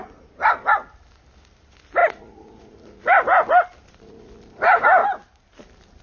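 A stray dog barking in warning at a person approaching, in five short bouts of one to three barks each with pauses between.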